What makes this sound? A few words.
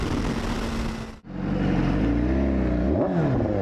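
motorcycle engine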